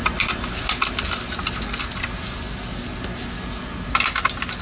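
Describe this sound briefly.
Small irregular clicks and taps of a Logitech G Pro Wireless mouse being taken apart by hand: a pick and a screwdriver working on its plastic shell and screws, and tiny parts set down.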